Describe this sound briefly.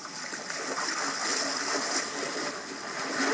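Water splashing as a person wades into a lake and plunges in.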